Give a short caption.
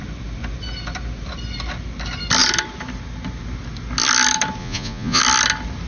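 Ratcheting combination wrench clicking in short bursts as it runs a nut up a threaded steel rod.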